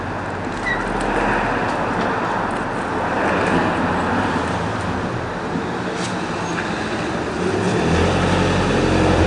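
Steady background road traffic noise, with a vehicle engine hum growing louder from about seven and a half seconds in.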